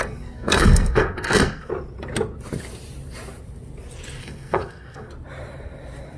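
A door with blinds over its glass being shut: a cluster of loud knocks and rattling about a second in, then a few lighter clicks of the latch and hardware.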